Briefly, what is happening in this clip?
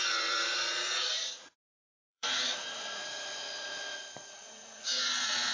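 CNC spindle running a 0.8-module disc gear cutter through a brass gear blank.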